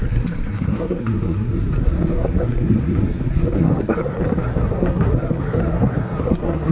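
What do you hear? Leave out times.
Mountain bike rolling fast over a rocky dirt singletrack: continuous tyre rumble with the bike rattling and clattering over rocks and roots, and wind buffeting the microphone.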